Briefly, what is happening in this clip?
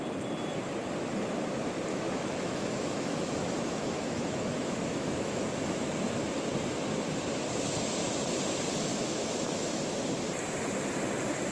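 Sea surf on a sandy beach.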